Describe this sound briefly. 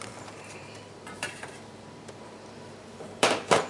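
Cling film pulled off a kitchen film dispenser, rustling.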